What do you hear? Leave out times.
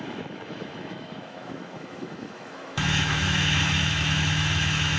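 Rotax 912 four-cylinder four-stroke engine and three-bladed propeller of an ultralight trike, growing louder and rising in pitch.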